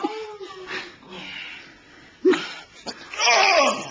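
A man laughing hard in breathless, wheezing bursts, the loudest burst near the end.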